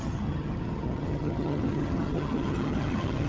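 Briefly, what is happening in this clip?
Subway train pulling out of the station.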